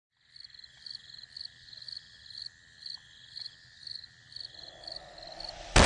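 Night insects chirping, cricket-like: high, evenly repeated chirps over a steady high tone. About five and a half seconds in, a sudden loud explosion boom takes over.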